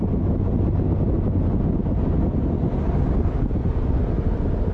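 Bass boat running at speed: steady wind rush on the microphone over the low drone of the outboard motor.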